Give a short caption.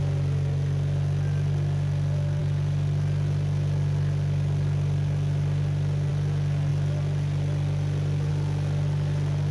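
520-SC Snow Chucker's engine running steadily with a low, even drone while the machine is driven, heard from inside its cab.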